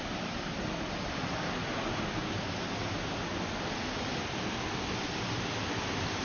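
Steady rushing of a waterfall, a constant even wash of water noise; the falls are running with little water.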